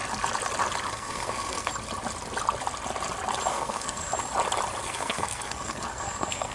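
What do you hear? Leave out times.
White distilled vinegar poured from a gallon jug into a funnel and fill pipe feeding an RV water heater tank.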